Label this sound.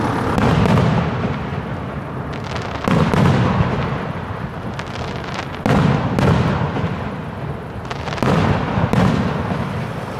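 fireworks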